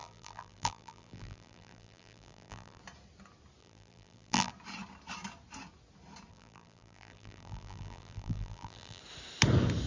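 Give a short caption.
Light metal clinks and a knock as a camp stove and a metal grill rack are set down.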